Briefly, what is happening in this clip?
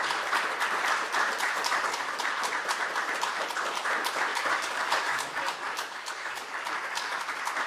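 Audience applauding.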